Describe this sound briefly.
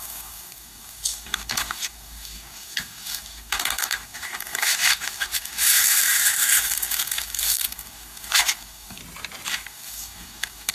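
Hard plastic toys handled close up: scattered clicks, taps and clacks of plastic.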